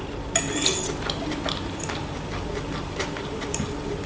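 Metal fork clinking and scraping against a ceramic plate while food is picked up, with the sharpest clicks about half a second in and lighter taps after.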